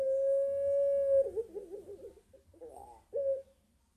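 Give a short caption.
Puter pelung (Barbary or ringneck dove) cooing: two long, drawn-out coos, each a held steady note that opens and closes in a quick rolling warble, with a few short broken notes between them. This is the long 'crying' coo that the keeper takes for the bird calling its mate.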